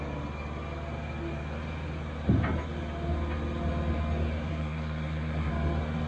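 New Holland tracked skid steer's diesel engine running steadily under load, with a single sharp clank about two seconds in and the engine revving up near the end.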